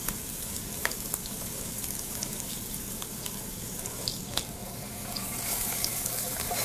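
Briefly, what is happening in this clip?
Tuna patties frying in hot oil in a nonstick skillet.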